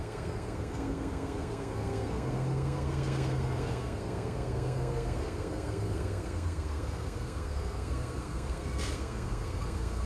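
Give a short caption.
Inside a 2016 NovaBus LFS CNG city bus under way: its Cummins ISL-G 8.9 L six-cylinder natural-gas engine and road noise run steadily.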